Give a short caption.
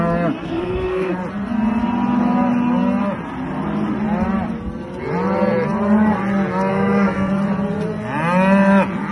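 A herd of Aberdeen Angus cattle mooing constantly, many calls overlapping, some low and drawn out, others higher and arching.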